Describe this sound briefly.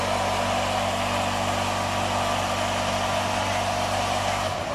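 Electric drive of a concrete pan mixer with lift hopper running.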